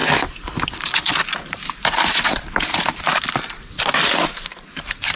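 A shovel scraping and scooping loose soil and stones, a run of gritty scrapes and crunches about once a second with small knocks of stone among them.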